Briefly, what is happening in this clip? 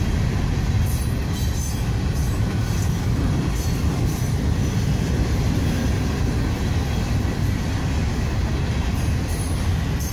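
Norfolk Southern Herzog work train rolling past, a steady low rumble of wheels on rail with frequent short, high squeaks and clicks from the wheels throughout.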